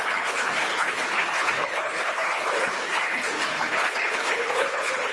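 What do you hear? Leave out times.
Audience applauding, with a few voices calling out over the clapping.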